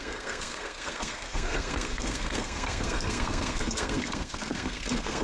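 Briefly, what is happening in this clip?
Mountain bike riding through a rock garden: tyres knocking and rattling over the rocks in a rapid string of sharp clicks and thuds over a steady low rumble.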